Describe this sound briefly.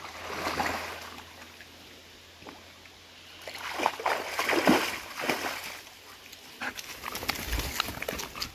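A dog wading in a shallow pond.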